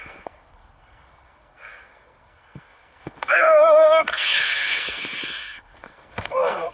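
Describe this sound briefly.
Two men yelling and grunting as they spar with wooden sticks.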